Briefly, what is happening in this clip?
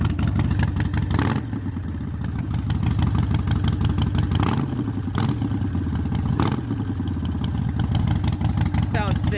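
Harley-Davidson Sportster Iron 1200's air-cooled 1200 cc V-twin, with Vance & Hines Shortshots Staggered exhaust and a high-flow air intake, idling steadily just after starting.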